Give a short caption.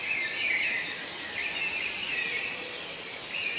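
A chorus of birds calling at once, short chirps and trills overlapping without a break, over a steady background hiss.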